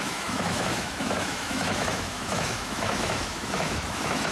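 Intermodal freight train passing close at speed: a steady loud rumble of the wagons with a repeating clickety-clack of their wheels over the rails.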